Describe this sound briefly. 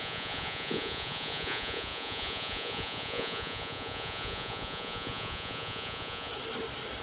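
Sliced bitter gourd (ampalaya) sizzling in a frying pan with a steady hiss while it is stirred with a metal spatula.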